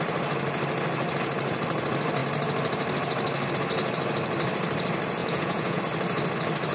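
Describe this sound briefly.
Vertical slotting machine's cutter stroking rapidly up and down, cutting teeth into a steel crown-wheel blank.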